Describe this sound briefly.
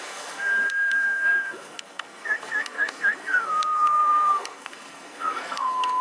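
Seal howling.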